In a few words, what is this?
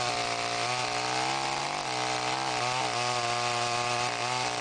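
chainsaw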